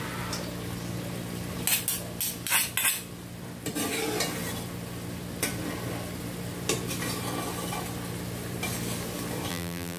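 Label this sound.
cooking pot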